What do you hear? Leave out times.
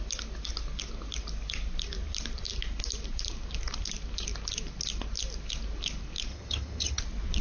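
Oiled hands rubbing and pressing together close to the microphone in an ASMR face massage, making a rapid, continuous stream of sticky clicks.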